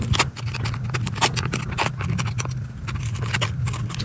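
A metal butter knife scraping and clicking against nylon webbing and the plastic clips of a pouch mount as the webbing is pushed under a clip. A faint run of small scratches and ticks, with two sharper clicks about a second and a half and two seconds in.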